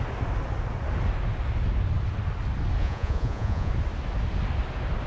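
Wind buffeting the microphone in a steady, heavy rumble, over the even wash of surf.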